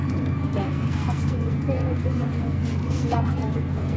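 Steady low drone of a Class 156 Super Sprinter diesel multiple unit running, heard inside the passenger saloon from its underfloor diesel engine and running gear. Faint voices can be heard over it.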